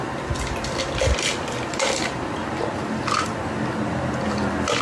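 A person drinking from a plastic tumbler: a few faint, irregularly spaced sips, swallows and cup clicks.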